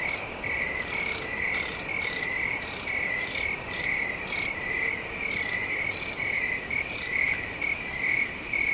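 Crickets chirping: a steady, even run of chirps about two a second, with fainter higher chirps from other insects mixed in.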